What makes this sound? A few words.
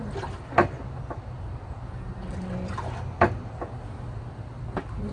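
taekwondo movements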